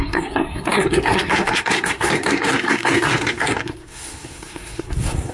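Grain rattling in a plastic feed bucket, a rapid run of clicks lasting about three seconds, then softer rustling of footsteps in hay.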